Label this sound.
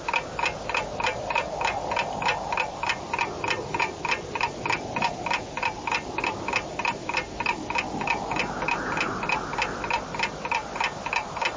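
clock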